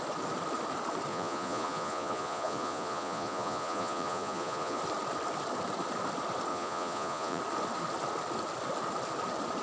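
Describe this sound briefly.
Shallow rocky stream running fast, a steady rush of water.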